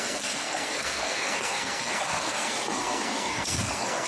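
A stream rushing steadily, with footsteps on leaf litter and rocky ground roughly every half second or so and one sharper knock near the end.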